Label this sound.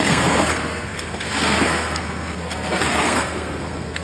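waves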